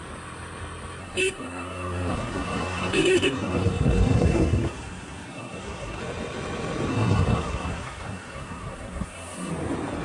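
Road traffic: a vehicle engine running, with two short horn toots about a second and a half and two and a half seconds in, and louder rushing swells from passing or accelerating traffic around three and a half and six and a half seconds in.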